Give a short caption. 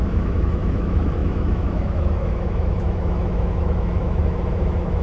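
Volvo D13 inline-six diesel of a semi truck idling steadily, its note shifting slightly a couple of times.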